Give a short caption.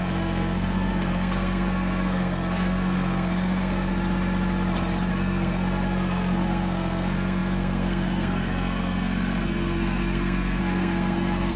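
Mahindra 1626 compact tractor's three-cylinder diesel engine running at a steady speed, with a couple of brief clicks along the way.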